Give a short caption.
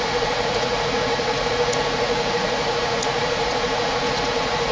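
Steady background hum and hiss with one constant mid-pitched tone, broken by a few faint, sharp clicks.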